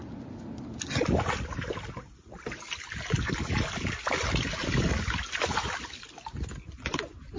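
Water from a running garden hose spraying and splashing into a paddling pool, with irregular splashes as a dog thrashes in the water. It starts about a second in.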